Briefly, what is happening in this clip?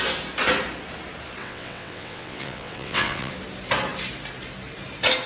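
Scraping and clanking of a heavy coil of iron wire being handled and slid onto a steel reel stand, in several short bursts over a low steady hum.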